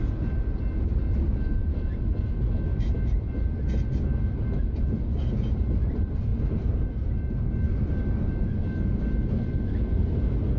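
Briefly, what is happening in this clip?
Freight train rolling past, a steady loud rumble with the clickety-clack of wheels over the rail joints and a thin high ringing tone held over it.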